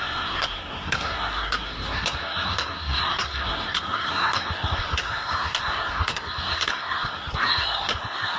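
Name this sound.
toy lightsaber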